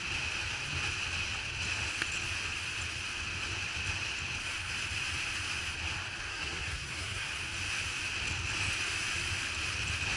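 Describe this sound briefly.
Motorcycle cruising at a steady speed: a low engine drone under a loud, steady rush of wind on the microphone.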